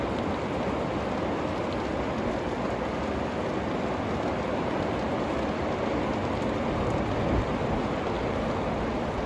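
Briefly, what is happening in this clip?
Rain falling steadily and fairly hard, an even unbroken hiss of the downpour.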